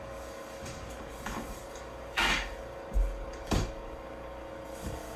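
Two sharp knocks about a second and a half apart, with a dull thud between them, like objects being handled on a table. A faint steady hum lies under them.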